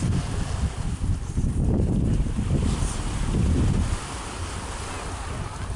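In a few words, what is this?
wind noise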